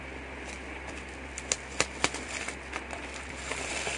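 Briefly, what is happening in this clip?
Packing tape and a cardboard box being worked open by hand: scattered sharp clicks and crackles.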